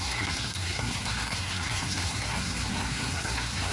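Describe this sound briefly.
Chicken wings sizzling and crackling steadily as they shallow-fry in hot oil in a pan, over a steady low hum.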